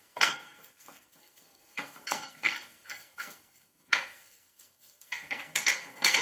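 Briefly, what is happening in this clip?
Metal hand tools and parts clinking and rattling against a Kearney & Trecker 2CH milling machine as it is worked on, in several short bursts of quick clicks with quieter gaps between.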